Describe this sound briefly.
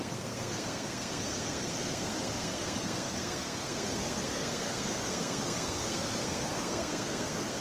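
Steady rushing of ocean surf.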